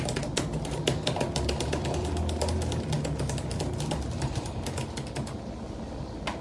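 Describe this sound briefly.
Typing on an HP laptop keyboard.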